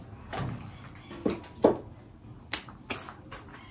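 Handling noises: about five sharp, light clicks and knocks as small objects are picked up and set down, the sharpest just before the two-second mark.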